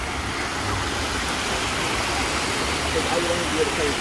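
Water spilling over a small stone weir into a pond: a steady rushing splash of falling water.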